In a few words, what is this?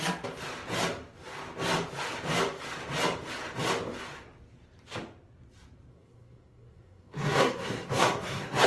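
hand saw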